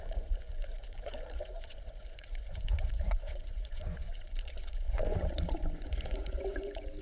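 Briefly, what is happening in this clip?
Water heard from underwater: a muffled low rush of water movement.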